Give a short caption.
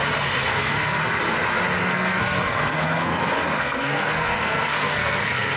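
Opel Omega's 2.0-litre 16-valve twin-cam four-cylinder engine revving up and down over and over as the rear-wheel-drive car is slid round in circles on a wet surface, with a steady hiss underneath.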